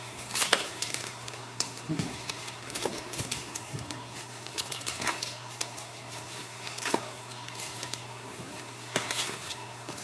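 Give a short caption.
Small plastic and anti-static bags of LEDs crinkling and clicking as they are handled and dropped onto a pile, in irregular bursts. A steady low hum runs underneath.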